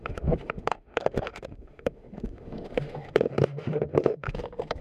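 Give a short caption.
Scuba diver breathing through a regulator underwater.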